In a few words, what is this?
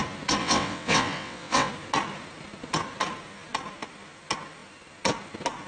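stylus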